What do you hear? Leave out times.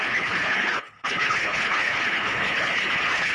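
A marching festival drum band of painted bass and snare drums playing together, heard as a loud, dense, continuous din.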